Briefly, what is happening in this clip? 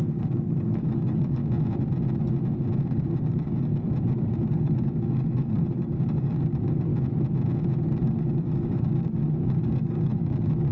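Steady cabin noise inside a Boeing 777-300ER in flight, the even low rumble of airflow and its GE90 turbofan engines, unchanging throughout.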